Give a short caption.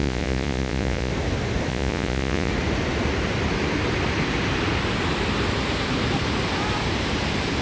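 Kakabeka Falls, a large waterfall, rushing in a loud, steady, unbroken roar.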